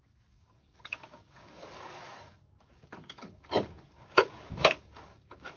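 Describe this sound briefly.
Thin white plastic sheet from an LCD TV's backlight being lifted and peeled away by hand: a few sharp crackles as it flexes.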